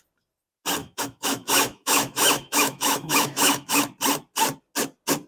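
DeWalt cordless drill driving a wood screw into a board, its motor running in short bursts of about three or four a second after a brief pause.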